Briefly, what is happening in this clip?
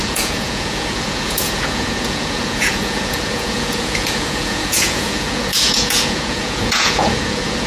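Sharp clinks and taps of eggs being cracked on the rim of a china bowl, in scattered clusters of a few strikes each, over a faint steady hum.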